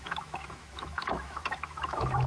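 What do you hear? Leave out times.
Water slapping and splashing against the hull of a small sailboat under way, in irregular short splashes and knocks over a low steady rumble.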